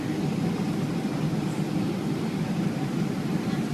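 Steady low rumble inside the cabin of a Boeing 777-200 as it taxis: engine and airflow noise heard from a window seat over the wing.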